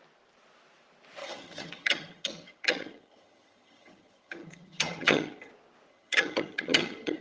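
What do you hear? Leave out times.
Wrench clinking and scraping against steel hydraulic hose fittings as they are tightened on a compact tractor loader, in short clusters of metallic clanks and rattles.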